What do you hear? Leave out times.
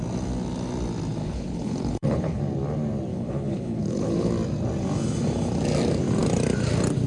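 A high-performance engine revving hard again and again, its pitch climbing and falling.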